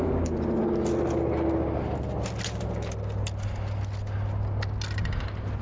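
A motor running with a steady low hum. A higher whine fades out about two seconds in, under a scatter of sharp crackles and snaps from tree branches and leaves being handled.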